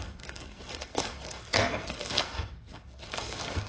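Gift wrapping crinkling in a few irregular rustles as a small package is unwrapped by hand.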